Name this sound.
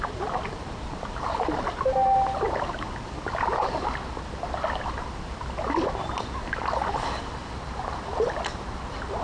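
paddling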